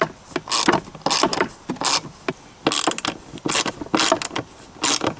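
Screws being backed out of a plastic body guard with a hand tool: irregular clicking and scraping of the tool in the screw heads, a few clicks a second.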